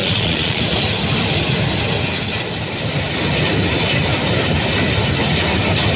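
Stone crusher plant running: a steady, dense mechanical rattling and grinding noise.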